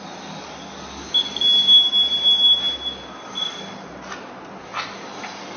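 A self-balancing scooter's max-speed buzzer sounds one steady high beep lasting about two seconds, the warning that the scooter has reached its top speed. A couple of short clicks follow later.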